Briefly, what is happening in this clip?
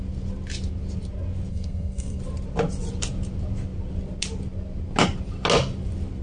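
Hands working string around plant cuttings and a support stake: light rustling and a few short, sharp clicks.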